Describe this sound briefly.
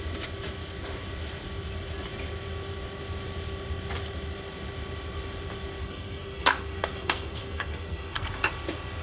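Sheets of printer paper being fanned and loaded into the input tray of an HP LaserJet M15w laser printer: a scatter of sharp taps and clicks with paper rustling, over a steady low hum.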